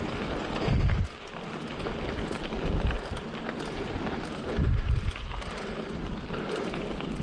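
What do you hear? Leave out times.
Wind buffeting the microphone of a handlebar-mounted action camera on a moving mountain bike, over a steady rush of tyres rolling on a dirt fire road with light rattles.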